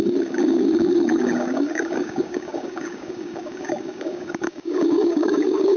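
Muffled underwater sound picked up by a camera held under the water: a steady low rush of moving water with scattered clicks and gurgles, and a couple of sharper clicks a little past halfway.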